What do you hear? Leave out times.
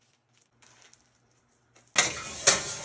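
A knife scraping garlic spread across a split bread roll.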